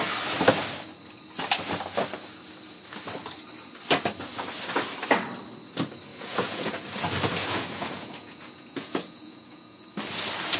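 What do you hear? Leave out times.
Plastic film, bubble wrap and cardboard boxes being shifted and dug through by hand.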